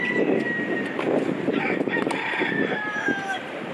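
A rooster crowing in the background: a long, drawn-out call that slowly falls in pitch. It sounds over the ambience of an outdoor tennis court, with a sharp knock about two seconds in.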